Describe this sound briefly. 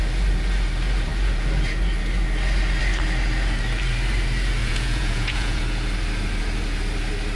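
A Jaguar S-Type's engine idling steadily as the car creeps slowly across a car park.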